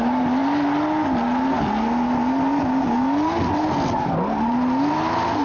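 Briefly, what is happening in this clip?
A drift car's engine revs up and down in quick repeated swings of the throttle while its tyres squeal steadily.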